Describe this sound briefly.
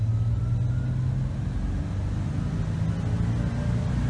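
1985 Dodge Ram D100's 225 cu in slant-six engine at full throttle, heard from inside the cab as the truck accelerates hard.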